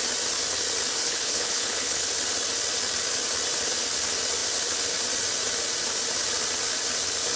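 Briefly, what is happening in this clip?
Turbocharger-based homemade gas turbine spooling up.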